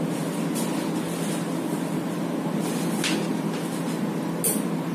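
A few faint clicks and taps of tools being handled on a workbench, the loudest about four and a half seconds in, over a steady background hiss.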